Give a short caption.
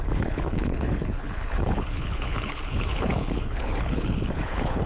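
Wind buffeting a small action camera's microphone while riding a mountain bike, a steady loud rush, broken throughout by short knocks and rattles from the bike over rough ground.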